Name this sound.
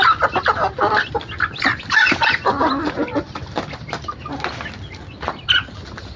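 chicken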